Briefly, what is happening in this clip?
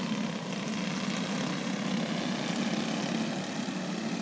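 Engines of a pack of alcohol-fuelled racing karts running together steadily on the track.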